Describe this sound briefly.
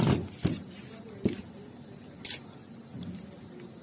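Power screwdriver driving screws into a gel blaster pistol gearbox.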